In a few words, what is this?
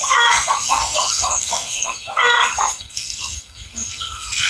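water hose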